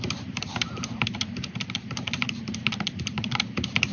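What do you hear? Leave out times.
Fingers tapping the plastic keys of a Catiga desktop calculator in quick succession, a rapid run of light key clicks as figures are punched in.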